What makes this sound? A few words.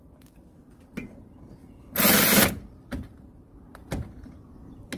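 cordless ratchet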